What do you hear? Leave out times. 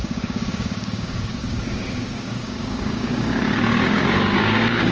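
Yamaha TT-R250 single-cylinder four-stroke engine through a Pro Circuit slip-on exhaust, heard coming closer.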